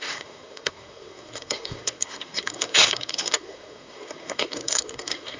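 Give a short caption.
Irregular quick clicks, taps and metallic clinks of a screwdriver and the metal parts of a RAM laptop-tray mount being handled and assembled, at a sped-up pace.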